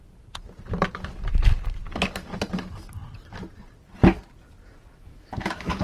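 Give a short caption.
Hatchet chopping into a cheap particleboard subwoofer cabinet. About nine heavy blows in quick succession crack and splinter the board. Quieter crunching and rattling of broken pieces follow.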